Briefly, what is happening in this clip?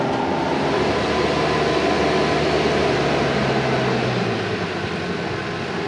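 Red TYM compact diesel tractor engine running steadily under load as its front loader grapple lifts and carries heavy log sections.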